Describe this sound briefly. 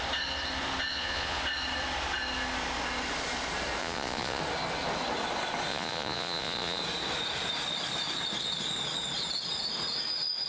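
Siemens ACS-64 electric locomotive and its passenger coaches passing close by, a steady loud rush of wheels on rail with a high wheel squeal held through much of the pass.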